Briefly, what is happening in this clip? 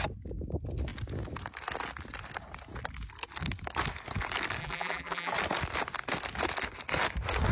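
Crinkling and rustling of MRE packaging handled close up.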